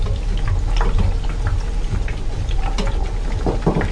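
Egg-dipped chicken kababs deep-frying in hot oil: a steady bubbling sizzle with scattered small pops, and a couple of sharper clicks about two and a half and three and a half seconds in as a metal spatula turns them.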